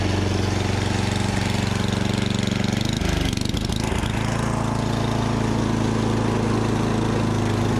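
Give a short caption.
Yard-Man tracked two-stage snowblower running under load, its engine going steadily while the auger churns into snow; the engine note shifts a few times.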